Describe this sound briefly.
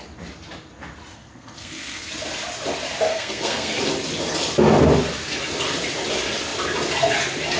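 Kitchen sounds.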